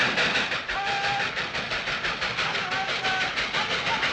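Steam locomotive running at speed, its exhaust and running gear making a rapid, even beat of about five a second. A few brief high tones sound faintly over it in the middle.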